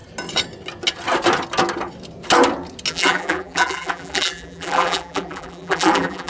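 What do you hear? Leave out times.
A long steel pry bar levering and scraping inside the bore of a semi truck's cast wheel hub, prying out the old, leaking axle grease seal.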